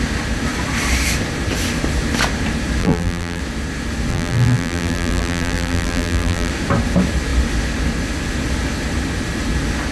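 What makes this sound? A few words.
mitre saw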